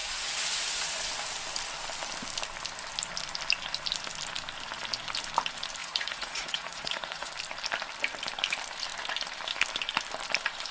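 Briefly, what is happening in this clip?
Battered shrimp deep-frying in hot oil for tempura.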